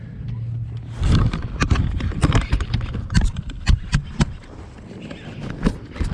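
Handling noise right at a chest-mounted camera. From about a second in, a baitcasting reel, the rod grip and gloved hands knock and rub against it in a rapid, irregular string of sharp clicks and knocks.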